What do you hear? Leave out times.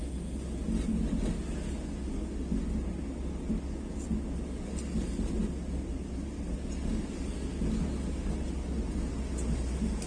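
Steady low rumble of a moving vehicle's engine and road noise while driving down a street, with a few brief louder swells as traffic passes.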